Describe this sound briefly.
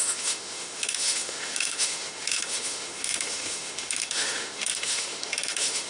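Torque wrench ratchet clicking as bolts are tightened.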